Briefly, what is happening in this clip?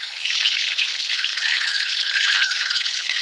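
A whole fish frying in hot oil in an open pan.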